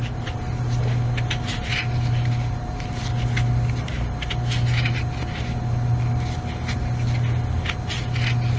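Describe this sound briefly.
Crochet hook and yarn being worked.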